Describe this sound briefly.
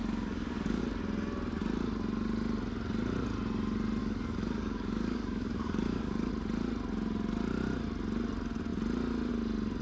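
Motorcycle engine running, its pitch rising and falling in small swells over a steady low rumble.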